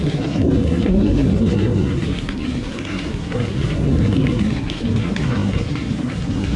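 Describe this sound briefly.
Steady rain with rolling thunder.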